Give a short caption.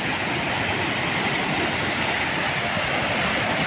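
Sea waves breaking and washing up a beach.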